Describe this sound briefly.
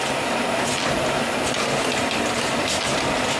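LAB8501 deposit-label labelling machine running with cans on its conveyor and turntable: a steady mechanical clatter with many irregular sharp clicks and knocks.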